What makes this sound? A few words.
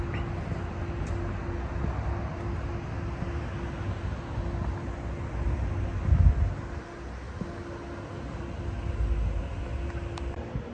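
ambience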